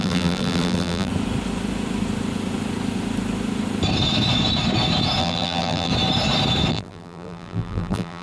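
Heavy vehicle engine sounds in several abruptly cut sections. The first is a steady engine hum. The loudest is a bulldozer's engine running with a rough low rumble and a high whine. A quieter stretch follows, with a single sharp click.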